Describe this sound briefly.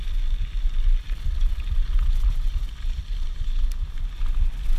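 A mountain bike rolling down a gravel track, with tyres crunching and occasional rattles and clicks from the bike. Steady wind rumble on the action camera's microphone runs underneath.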